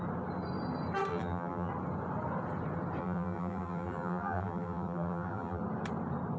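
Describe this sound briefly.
City bus under way: steady road and running noise.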